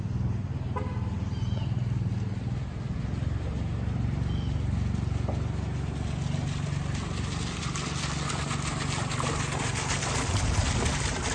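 Hot-spring fountain's water jet splashing into its stone basin, growing louder over the last few seconds, over a steady low rumble of traffic.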